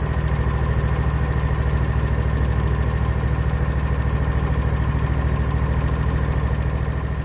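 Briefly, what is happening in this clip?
Kawasaki FX691V air-cooled V-twin running steadily with a light tick from under the valve cover, a sign of excess valve lash; the cylinder 1 intake valve was found loose at about 0.010 in. against a 0.004–0.006 in. spec.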